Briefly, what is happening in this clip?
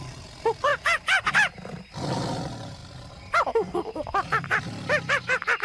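Monkeys giving repeated shrill, arching cries, the alarm calls monkeys raise at a tiger climbing in the trees, over a steady low rumble.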